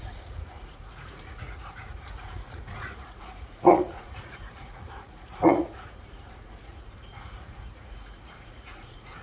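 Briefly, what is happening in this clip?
Two dogs, a German Shorthaired Pointer and a black Labrador, playing rough with each other.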